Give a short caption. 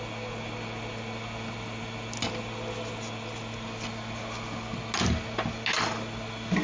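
Plastic phone display frames and tweezers being handled on a rubber work mat: a few sharp clicks and knocks.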